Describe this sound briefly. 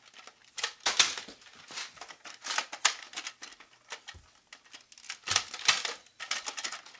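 Toy foam-dart blasters clacking as they are primed and fired, in several bursts of rapid clicks with short pauses between.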